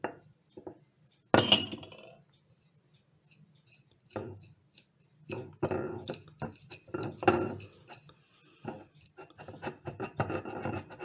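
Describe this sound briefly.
Metal spoon clinking and scraping against a glass dish as it works a lump of wet dough.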